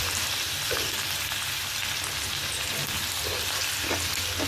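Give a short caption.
Dried meat, green beans and peppers sizzling steadily as they stir-fry in a pan.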